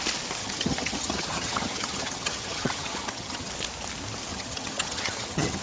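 Small campfire of damp kindling crackling and hissing as it struggles to catch, with scattered small snaps and one louder snap near the end.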